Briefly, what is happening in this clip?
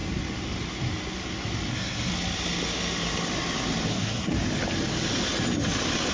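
Footsteps of a group walking slowly on a tarmac driveway over steady outdoor background noise.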